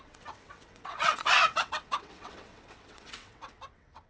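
Broiler rooster squawking while being chased: one loud harsh squawk a little after a second in, among short clucks and light knocks.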